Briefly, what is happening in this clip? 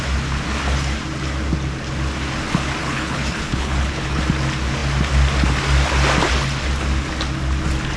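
Sea waves washing against a rocky shingle shore, with wind on the microphone, over a steady low drone.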